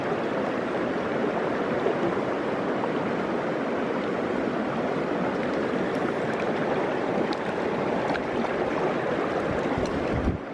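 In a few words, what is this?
stream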